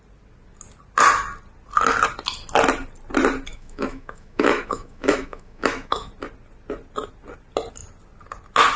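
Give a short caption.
A bite into a stick of dry chalk coated in wet chalk paste.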